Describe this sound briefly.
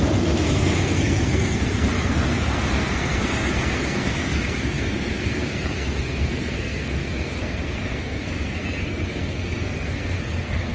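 Norfolk Southern manifest freight train rolling past: a steady rumble and rattle of freight cars on the rails.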